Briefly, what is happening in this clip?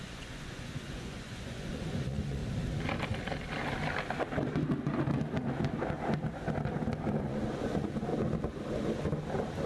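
Rolling thunder with rain falling.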